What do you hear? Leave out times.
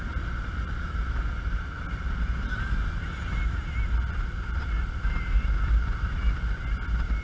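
Cruiser motorcycle riding at a steady speed: the engine running with heavy wind buffeting the camera microphone, holding steady throughout without gear changes.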